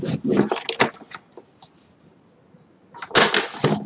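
Heavy cardstock being handled and slid across a plastic scoring board: a run of short rustles and taps, a pause of about a second, then a sharp, loud slap about three and a half seconds in, followed by more rustling.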